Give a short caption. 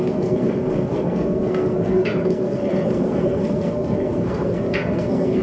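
Old mill and silo machinery running with a steady, even drone.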